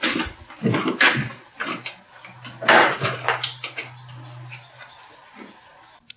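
Scattered knocks, bumps and rustling of a person climbing onto the front of a pickup truck and kneeling over the open engine bay, with the loudest knock about three seconds in. A faint low hum runs for a couple of seconds after that knock.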